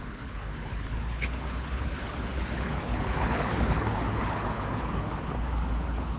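A vehicle passing on the road, its noise swelling to a peak about three and a half seconds in and fading, over a steady low rumble.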